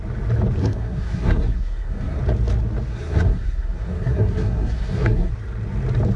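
Coxed rowing eight at race pace: the oars clunk in their oarlocks and the blades splash with each stroke, about one stroke every two seconds. Under it runs a steady low rush of water and wind on the microphone.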